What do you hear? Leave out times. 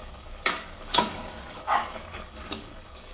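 Steel ladle stirring mutton masala in an aluminium pressure cooker, with the frying masala sizzling underneath. The ladle scrapes and knocks sharply against the pot a few times.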